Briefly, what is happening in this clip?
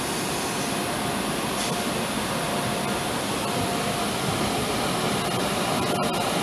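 Steady running noise of a moving electric local train heard from on board.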